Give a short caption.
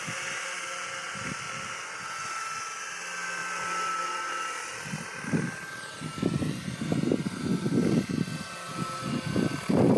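Radio-controlled scale Bell 206L helicopter flying.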